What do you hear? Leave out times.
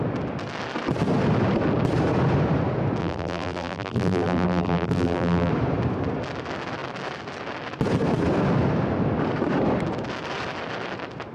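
Aerial firework shells bursting in a loud, dense barrage, bangs overlapping with no gaps between them.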